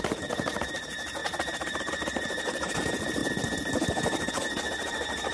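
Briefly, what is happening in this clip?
Crayon scribbling fast and hard back and forth on paper in dense, rapid scratchy strokes, under a steady high-pitched tone.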